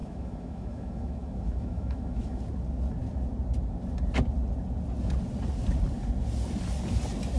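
A car running, a steady low rumble, with a sharp click about halfway through and a louder knock near the end.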